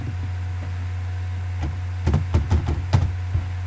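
Computer keyboard keystrokes: a quick run of about half a dozen clicks midway, over a steady low mains hum.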